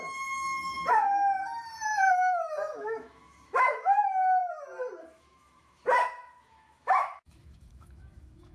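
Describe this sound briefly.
A dog howling in long, wavering notes.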